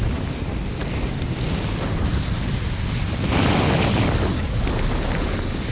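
Rushing air blasting the camera's microphone during a parachute descent, a steady loud wind roar with a stronger surge about three and a half seconds in.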